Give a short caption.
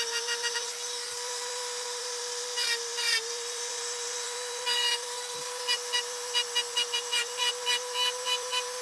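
Small hand-held rotary tool running at a steady high whine as its bit engraves lines into a stone slab, broken again and again by short bursts of fast rattling ticks as the bit works into the stone.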